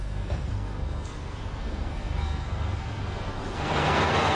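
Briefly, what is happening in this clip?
Yufuin no Mori diesel railcar idling, a low steady engine hum.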